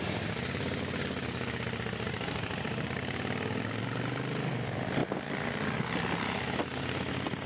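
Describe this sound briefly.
Touring motorcycle engines running on the move.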